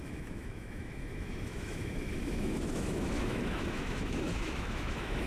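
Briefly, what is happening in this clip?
Wind buffeting the microphone of a pole-held camera in a paraglider's airflow.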